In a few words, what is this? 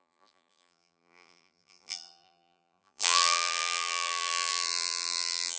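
power drill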